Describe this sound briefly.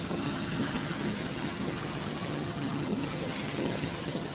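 A Volvo B5LH hybrid double-decker bus driving past close by on a wet road.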